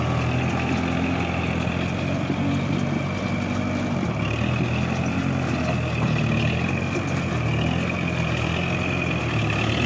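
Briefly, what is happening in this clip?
Kubota MU4501 tractor's four-cylinder diesel engine running steadily under load while it drives a round baler baling rice straw, with a high wavering whine above the engine note and a few light knocks.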